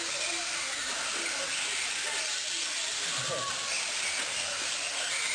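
Electric 1/10-scale RC off-road buggies and trucks racing on an indoor dirt track: a steady hiss of motors and tyres, with faint rising and falling motor whines and background voices.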